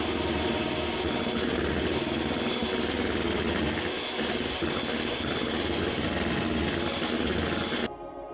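A small electric kitchen appliance motor running with an uneven whirring noise, switched off suddenly near the end.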